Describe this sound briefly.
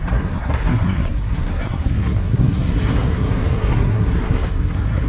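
Heavy wind rumble on a helmet-mounted camera's microphone as a mountain bike descends a rough gravel and dirt trail at speed, with frequent short knocks and rattles from the bike and tyres over stones.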